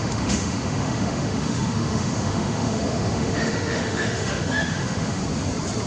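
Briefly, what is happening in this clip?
Steady low rumbling background noise with no clear pitch.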